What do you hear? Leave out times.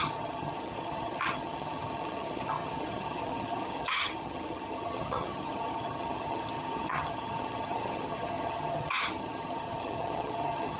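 Serrated knife slicing through button mushrooms and striking a bamboo cutting board.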